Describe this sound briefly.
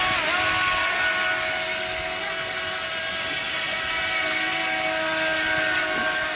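Electric motor of an FT007 radio-controlled speedboat whining steadily as it runs on the water.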